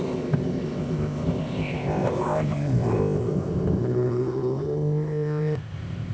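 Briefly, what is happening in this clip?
Motorcycles riding through a hairpin bend one after another, their engines rising and falling in pitch as they slow into the curve and accelerate out.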